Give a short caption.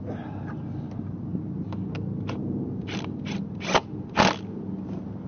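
Lawn mower's rear drive wheel being turned by hand, its ratchet drive mechanism clicking rapidly and continuously.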